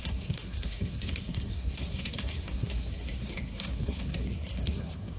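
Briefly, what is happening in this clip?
Fire of crumpled paper and bags burning in a fireplace, crackling with irregular sharp pops over a low rumble.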